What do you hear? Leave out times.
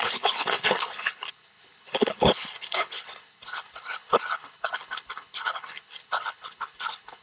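Pen scratching on the paper of a spiral-bound notebook in quick short strokes.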